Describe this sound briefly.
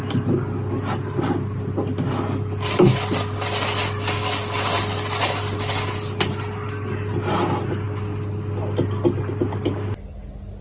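Handling noise from unpacking and assembling a stereo microscope: plastic wrapping rustling and parts knocked and set down on a table, with several sharp knocks, over a steady low hum.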